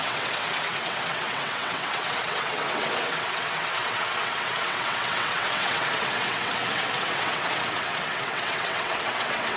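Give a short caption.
HO scale model diesel trains running on the layout track: a steady hiss of small wheels rolling on rail and the locomotive's electric motor.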